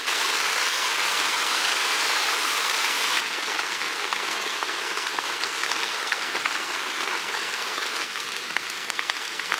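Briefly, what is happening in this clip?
Steady rain falling on a campsite and on tent fabric.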